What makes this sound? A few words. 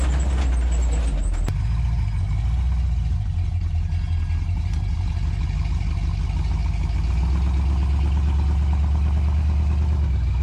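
truck engine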